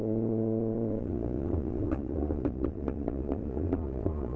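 Motorcycle engine revving, its pitch climbing for about a second, then running unevenly with a string of sharp pops and crackles.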